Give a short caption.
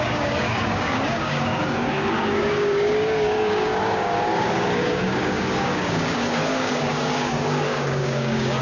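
Several dirt-track stock car V8 engines racing at full throttle round the oval, the engine note rising and falling as the cars go through the corners and pass by.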